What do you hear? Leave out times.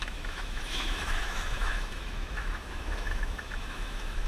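Wind buffeting a helmet-mounted action camera's microphone on a ski slope: a steady low rumble that rises and falls, with a faint hiss above it.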